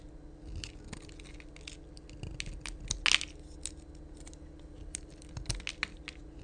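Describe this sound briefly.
Utility knife blade cutting and shaving a bar of soap: a run of short, sharp cracks and scrapes at an uneven pace as chips and curls break off, over a faint steady hum.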